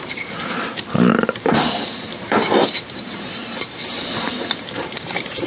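Sharp plastic clicks and light clatter from a GM PCM wiring-harness connector being handled and pressed back together, a handful of separate clicks with the sharpest about two and a half seconds in.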